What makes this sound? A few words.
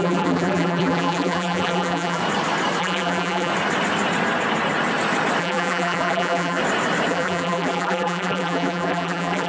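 excavator engine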